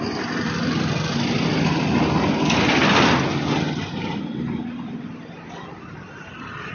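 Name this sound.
vehicle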